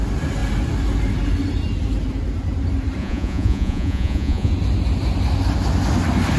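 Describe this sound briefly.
Freight train of autorack and covered hopper cars rolling past close by: a steady, loud rumble of steel wheels on rail.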